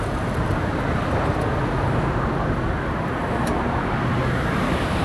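Steady road traffic noise of a busy city street heard from a moving bicycle, with a couple of faint clicks.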